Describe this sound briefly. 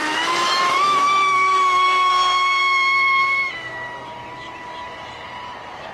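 High-pitched whine of an RC catamaran's Castle 2028 brushless electric motor running on the water.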